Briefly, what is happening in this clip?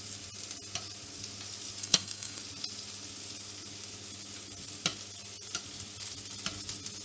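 Cheese gyoza sizzling steadily in hot oil in a non-stick frying pan, with a few sharp clicks of metal tongs as the gyoza are turned over, browned on one side.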